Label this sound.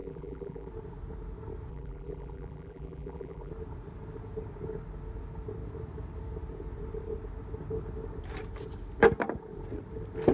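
mallet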